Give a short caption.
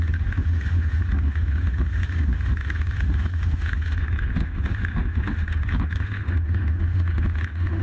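Loud, steady low rumble of a bicycle rolling over city pavement, picked up by a GoPro Hero 2 mounted on the seat post: road vibration and wind noise on the camera.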